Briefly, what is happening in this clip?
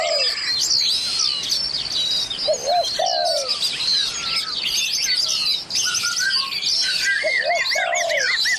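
A dense chorus of many songbirds singing and chirping at once.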